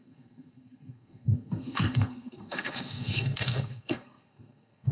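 Computer keyboard tapping at a desk: a few separate key clicks with a short run of rapid typing in the middle.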